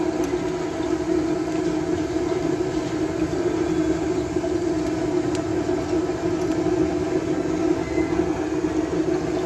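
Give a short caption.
Chicken seekh kababs sizzling as they deep-fry in a wide iron karahi of hot oil, over a steady droning hum and faint voices.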